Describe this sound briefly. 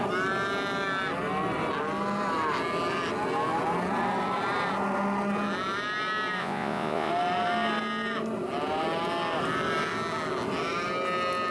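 Calves bawling over and over, many calls overlapping, each rising and falling in pitch.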